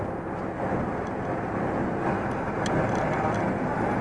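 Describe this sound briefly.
Steady engine and road noise heard inside the cab of a truck cruising at highway speed, with a few light clicks or rattles scattered through it.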